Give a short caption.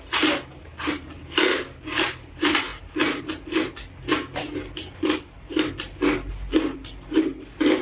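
Crushed ice being chewed in the mouth.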